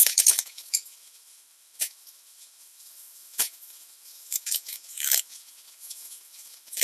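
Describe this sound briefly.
Scattered short scrapes and clicks of cooking tools on the steel top of a Blackstone flat-top griddle, some in quick clusters, with quiet gaps between.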